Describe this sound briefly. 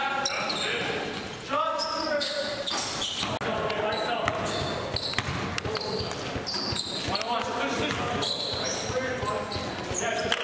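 Live court sound of an indoor basketball game: players' voices calling out over repeated ball bounces, echoing in a large gym hall.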